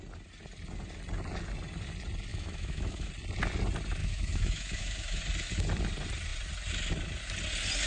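Toyota Land Cruiser KDJ120's 3.0-litre turbodiesel running at low revs as the 4x4 crawls slowly over rough, rutted ground, a steady low rumble. A hiss builds near the end.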